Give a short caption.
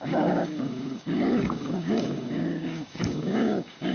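Two puppies growling as they play tug-of-war with a cloth.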